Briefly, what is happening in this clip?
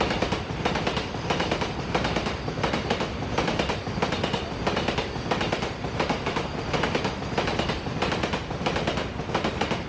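Double-stack container freight train of BLC wagons passing, its wheels clattering over the rail joints in a fast, even rhythm over a steady rolling rumble.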